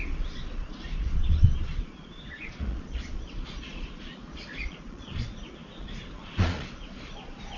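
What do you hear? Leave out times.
Small wild birds chirping and calling.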